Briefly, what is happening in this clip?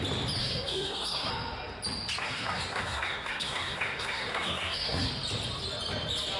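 Basketball game sounds on a hardwood gym floor: a ball being dribbled, short high sneaker squeaks and voices of players and spectators, echoing in a large gym.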